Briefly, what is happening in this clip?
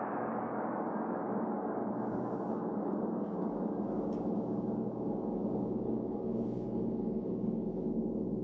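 Large gong played with a padded mallet, ringing in a dense, many-toned wash. Its high shimmer slowly dies away while the deep hum carries on.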